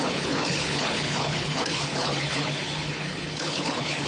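Chicken pieces sizzling as they fry in lamb fat in a karahi, stirred with long metal tongs that scrape and clink irregularly against the pan. A steady low hum runs underneath.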